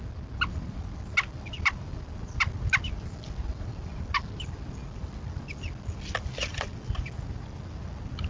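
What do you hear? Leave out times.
American robins at the nest calling in short, sharp notes, repeated irregularly.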